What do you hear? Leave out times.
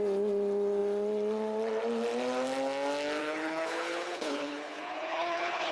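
Porsche 911 race car's flat-six engine driven hard, its pitch climbing and falling back again and again as it revs up through the gears and drops back for the bends.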